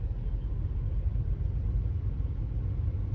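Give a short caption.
Steady low rumble of a vehicle driving, heard from inside the cab.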